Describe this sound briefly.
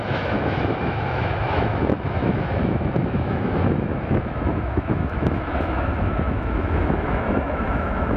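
Airbus A340-300's four CFM56 turbofan engines at takeoff thrust during the takeoff roll.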